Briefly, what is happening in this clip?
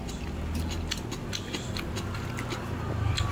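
A person eating noodle soup from a stainless steel bowl with chopsticks.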